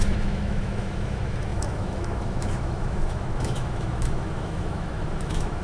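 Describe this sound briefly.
Cabin sound of a moving Transperth city bus heard from the front seat: a steady low engine and road rumble, with scattered small rattles and clicks from the interior fittings.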